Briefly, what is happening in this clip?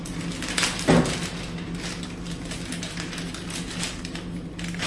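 Small metal parts of a soldering iron stand being handled.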